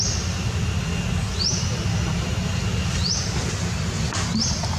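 Outdoor ambience: a short high chirp rising in pitch, repeated evenly about every second and a half, over a steady low rumble, with one sharp click about four seconds in.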